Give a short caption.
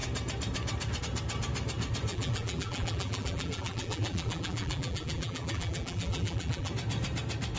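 Homemade tobacco-shredding machine running, its steel blade disc, driven by a half-horsepower electric motor, chopping tobacco leaves into fine shreds. It makes a loud, steady, fast chatter over the motor's drone.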